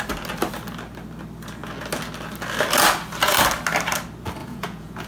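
Clear plastic blister packaging being handled and pulled open: scattered light clicks, then two loud crackles of plastic about two and a half seconds in, half a second apart.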